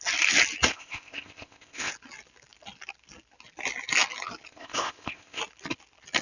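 Clear plastic toy packaging crinkling and rustling in short, irregular bursts as it is handled and pulled open by hand.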